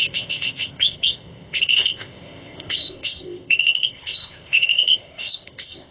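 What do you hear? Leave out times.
Cucak ijo (greater green leafbird) singing.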